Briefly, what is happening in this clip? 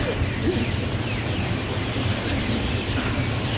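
Many small birds chirping continuously, lots of short quick downward chirps, over a steady low rumble.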